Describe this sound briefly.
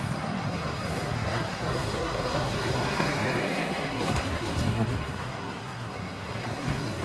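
Street traffic: vehicle engines running and passing close by, with a continuous road rumble that swells and eases.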